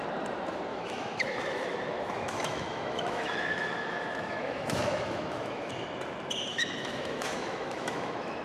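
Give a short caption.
Badminton rackets striking a shuttlecock in a rally, sharp irregular hits ringing out in a large, echoing sports hall over steady background chatter of players' voices.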